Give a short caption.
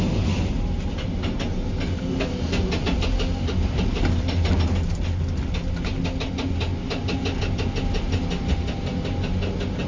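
SANY 305 excavator's diesel engine running steadily, heard from inside the operator's cab, with a fast rhythmic clatter coming and going.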